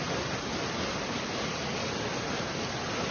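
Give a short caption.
Waterfall running full, a loud, steady rush of falling water.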